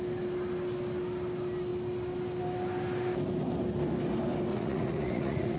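Bolliger & Mabillard steel roller coaster train running along its track with a steady rumble and a constant hum.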